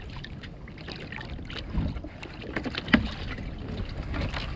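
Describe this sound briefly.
Water lapping against the hull of a fishing kayak, with wind on the microphone, under a run of small clicks and knocks from fishing tackle being handled on the deck.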